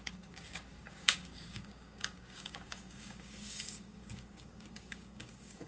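A sheet of paper being folded and creased by hand into a paper dart airplane: faint crinkles and taps, the sharpest about a second in, and a soft rub of fingers sliding along the fold near three and a half seconds in.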